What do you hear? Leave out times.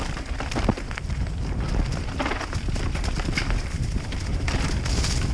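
YT Capra enduro mountain bike descending a rocky trail at speed: tyres rumbling and clattering over stones, with a constant run of sharp knocks and rattles from the bike, and wind buffeting the microphone.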